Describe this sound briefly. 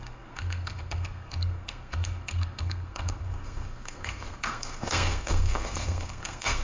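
Typing on a computer keyboard: irregular runs of sharp key clicks with soft thumps on the desk.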